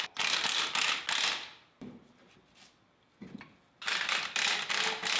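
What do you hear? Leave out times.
A cordless impact wrench runs in two rapid hammering bursts, tightening wheel lug nuts.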